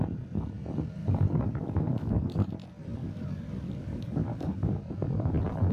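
Motorcycle running while being ridden, heard from the saddle: a loud, steady noise with a few short knocks.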